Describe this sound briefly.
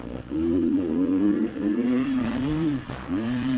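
Dirt bike engine revving up and down over and over as the throttle is opened and closed, with a few brief dips where it backs off.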